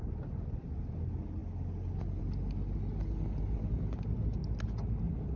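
Road noise heard from inside a moving car: a steady low rumble of engine and tyres, with a few light clicks in the middle.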